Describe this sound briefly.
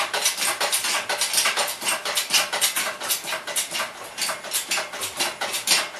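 Hydraulic engine hoist (cherry picker) lifting a car engine out of its bay on a chain.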